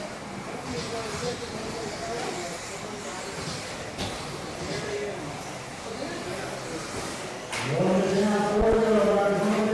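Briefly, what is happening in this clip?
Echoing indoor hall ambience with a murmur of voices.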